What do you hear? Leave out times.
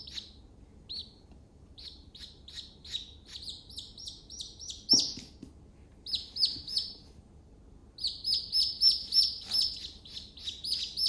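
Baby chicks peeping.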